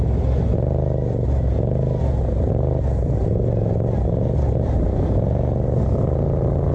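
Racing ride-on lawn mower engine running hard under load, heard from on board the mower. The engine pitch wavers and dips a couple of times as the mower works around the track, then climbs again near the end.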